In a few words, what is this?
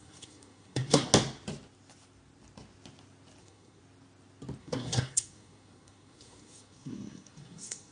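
scissors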